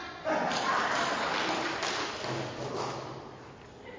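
A thump about half a second in, then a few seconds of rustling noise that fades away, as a cardboard placard is handled near a stage microphone. A few spoken sounds come through it.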